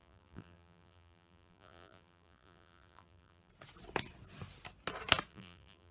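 Pencil scratching on paper as lines are drawn along a plastic ruler: a couple of short strokes midway, then a busier run of strokes with a few sharp ticks over the last two seconds.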